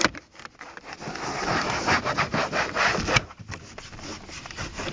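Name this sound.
towel scrubbing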